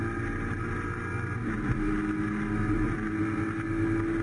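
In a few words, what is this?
car engine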